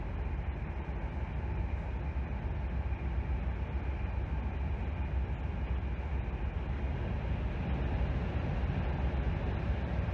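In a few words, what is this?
train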